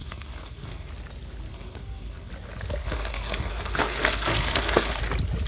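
Water sloshing and bubbling as a plastic basket full of muddy toys is dunked into a pond, getting louder from about three seconds in.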